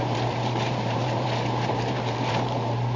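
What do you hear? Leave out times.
Fish cakes deep-frying in a wok of hot oil: steady sizzling with light crackles, over a constant low hum.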